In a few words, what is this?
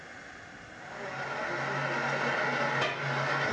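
steam locomotive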